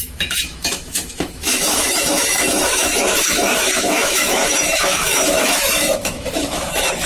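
A utensil scraping and knocking against a steel pot as rice flour is stirred into boiling water to make a stiff cooked dough. There are a few knocks at first, then quick, continuous rasping strokes from about one and a half seconds in.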